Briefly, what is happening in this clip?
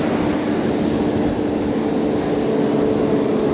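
Steady rush of ocean surf with wind on the microphone, and a faint, steady hum running underneath.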